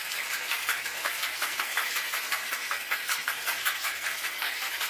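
Ice rattling inside a lidded cocktail shaker being shaken hard, a fast, even rattle of several strokes a second.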